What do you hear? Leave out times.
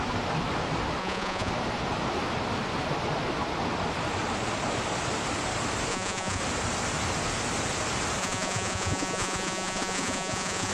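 Water pouring from two pipes and splashing into a crowded eel tank: a steady rushing splash.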